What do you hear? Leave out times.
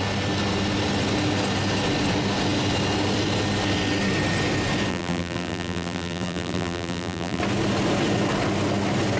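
Light single-engine propeller plane's engine and propeller droning steadily, heard from inside the cockpit, through the takeoff roll on a grass strip and the climb-out.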